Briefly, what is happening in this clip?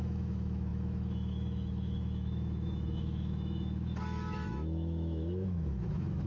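Suzuki sport bike engine running under way in traffic; its pitch sags and climbs as the rider works the throttle and gears.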